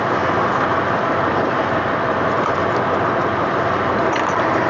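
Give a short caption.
Lifeboat engine running steadily as the boat stands by, a continuous even hum. A few short sharp clicks and knocks are scattered through it.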